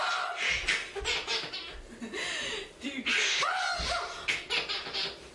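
A baby and an adult laughing in short, broken peals.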